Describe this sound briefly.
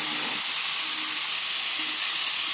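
Handheld angle grinder with a sanding disc, running steadily as it sands and rounds the edges of small palochina (pine) wood pieces, with a steady hiss throughout.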